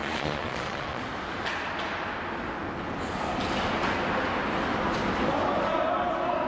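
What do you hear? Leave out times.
Ice hockey game heard from rink-side, loud: a steady din of indistinct voices and shouts echoing in the arena, with occasional knocks from sticks and pucks in play.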